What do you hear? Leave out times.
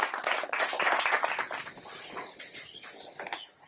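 A small audience applauding.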